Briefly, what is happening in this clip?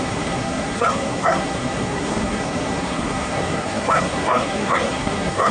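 A dog stranded in a flooded river yelping and whining in distress.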